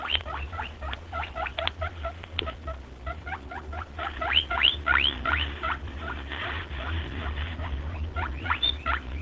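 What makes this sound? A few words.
animal squeaks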